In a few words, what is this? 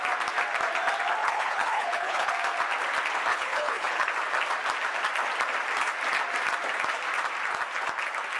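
applause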